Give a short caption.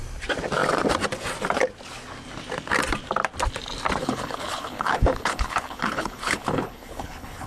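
Hard plastic interior trim panels of a pickup truck being pried and pulled loose, with irregular clicks, snaps and rattles.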